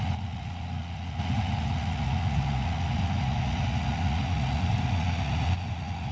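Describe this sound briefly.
John Deere 6920 tractor's six-cylinder diesel engine running steadily under load while pulling an air seeder, with a steady whine above the engine note.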